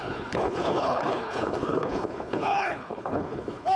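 A wrestler's body slamming down on the ring canvas from a jump, one loud sharp slam about half a second in and a few smaller thuds on the mat later, over a crowd shouting and cheering.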